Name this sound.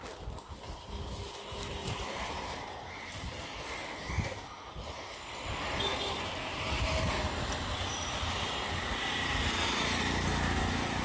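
vehicle horn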